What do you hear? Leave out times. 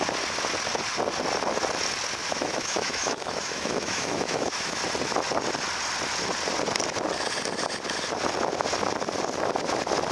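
Ford 2600 tractor's three-cylinder engine running steadily, with a fast even pulsing.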